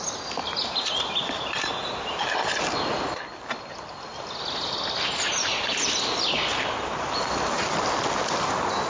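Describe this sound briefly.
Songbirds singing in woodland.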